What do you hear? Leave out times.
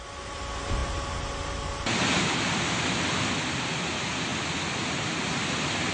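Flood water rushing through open dam spillway gates.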